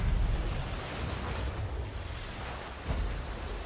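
A steady rushing noise over a deep rumble, loudest right at the start and then settling to an even level.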